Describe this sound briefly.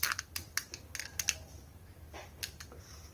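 Spatula scraping thick cake batter out of a mixing bowl into aluminium cake tins: faint, scattered scrapes, taps and clicks.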